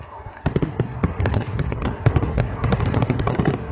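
Fireworks going off: a dense, irregular run of crackles and pops over low rumbling booms, starting about half a second in.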